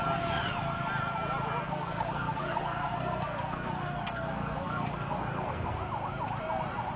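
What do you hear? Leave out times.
Several sirens yelping rapidly and overlapping throughout.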